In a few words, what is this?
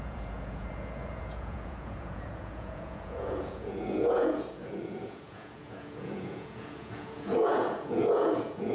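animal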